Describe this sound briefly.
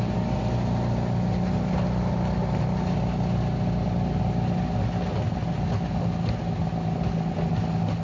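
Tuk-tuk engine running steadily under way, heard from the open rear passenger seat, with a steady low hum and several held engine tones.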